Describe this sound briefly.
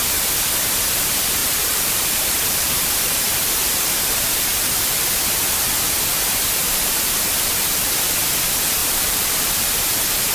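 Steady, even hiss of static from the recording's microphone or sound input, with no other sound standing out.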